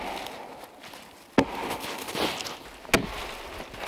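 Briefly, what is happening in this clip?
Axe chopping a snow-covered fallen log.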